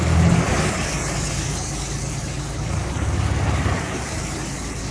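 Gravel pouring steadily off the raised bed of a dump truck in a continuous hiss, with the truck's engine running low underneath as it creeps forward spreading the load.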